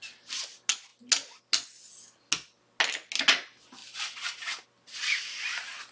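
Clay casino chips clicking and playing cards being handled on a felt blackjack table as a hand is cleared: a run of sharp separate clicks, then a longer sliding rustle of cards being scooped up about four and a half seconds in.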